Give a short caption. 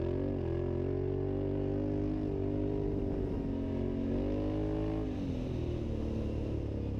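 Can-Am Outlander 800 ATV's V-twin engine running hard under racing load. Its pitch climbs and drops again and again as the throttle is worked.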